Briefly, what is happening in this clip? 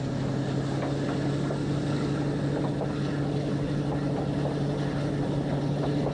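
Class 42 'Warship' diesel-hydraulic locomotive's twin Maybach engines pulling the train, a steady drone heard from a coach window, with wheels clicking over the rail joints.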